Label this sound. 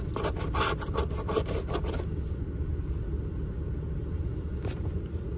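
lottery ticket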